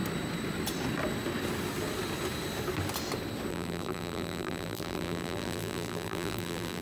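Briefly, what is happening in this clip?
Automatic bottle labeling machine running on gallon jugs.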